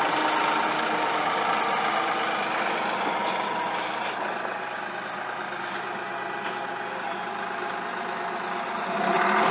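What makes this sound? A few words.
tractor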